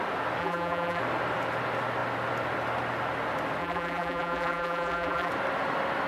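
Steady machine drone from a Boeing 777 being towed: a constant low engine hum with a steady high whine over it.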